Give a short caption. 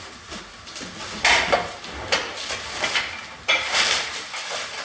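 Sections of an artificial Christmas tree being pulled out of a cardboard box: the stiff plastic branches rustle and the sections knock and scrape against the cardboard, in irregular bursts with a few sharp clicks.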